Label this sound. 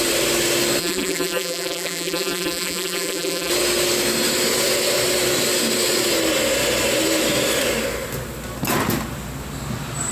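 hand mixer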